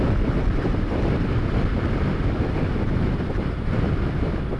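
Loud, steady wind rush on the microphone of a motorcycle riding at highway speed, with engine and road noise underneath.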